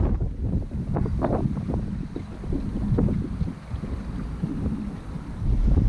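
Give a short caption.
Wind buffeting an action camera's microphone on an open fishing boat, a loud, uneven rumble, with frequent sharp knocks and clicks from handling and gear on the boat.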